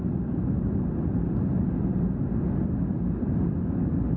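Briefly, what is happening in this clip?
Steady, low-pitched cabin noise of an Airbus A340-300 airliner in cruise: the unbroken hum of airflow and engines inside the passenger cabin.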